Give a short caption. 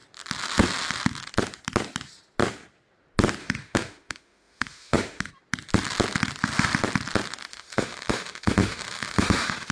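Aerial fireworks display: a fast, irregular string of shell bursts going off one after another, with crackling between the bangs.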